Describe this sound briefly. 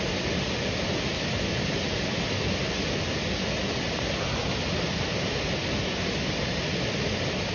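Water falling over a low stone dam: a steady, even rush that holds unchanged throughout.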